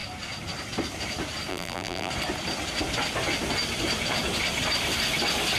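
The LMS Princess Coronation Class 4-6-2 steam locomotive 6233 Duchess of Sutherland drawing slowly into the platform with its train. Steam hisses steadily and the wheels click over the rail joints, growing louder as the engine comes alongside.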